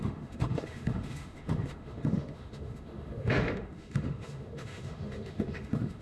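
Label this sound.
knocking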